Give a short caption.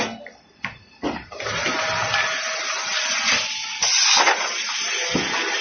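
Toilet-paper and kitchen-towel rewinding machine running: a steady rushing hiss of machinery.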